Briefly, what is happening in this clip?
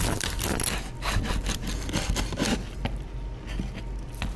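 A chef's knife cuts through crispy pork belly on a wooden cutting board: the crisp skin crackles and crunches in several bursts, with sharp knocks of the blade on the board.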